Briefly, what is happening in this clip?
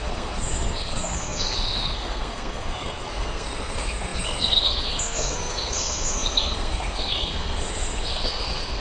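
Small songbirds giving short, high chirps and calls, some sliding downward, scattered throughout over a steady background hiss.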